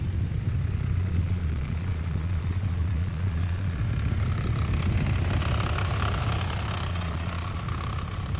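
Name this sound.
tractor engine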